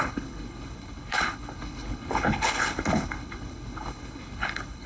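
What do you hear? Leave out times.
Handling noises of a towel cake, kitchen utensils and a plastic tumbler being moved on a tabletop: scattered light knocks and brief rustles.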